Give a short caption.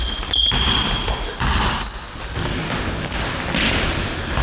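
Basketball shoes squeaking on a sports hall floor during play.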